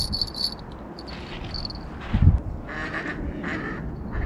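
Ducks quacking several times, short raspy calls spread through the last three seconds. A fast high ticking is heard in the first second, and a soft low thump about halfway.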